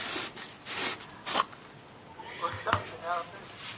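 Handling of painting supplies: a few short rustling scrapes in quick succession, then quieter, with a faint murmured word and a small click about three seconds in.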